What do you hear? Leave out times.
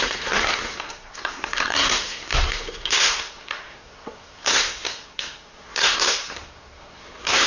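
Plastic and paper packaging being unwrapped by hand, crinkling and rustling in repeated bursts.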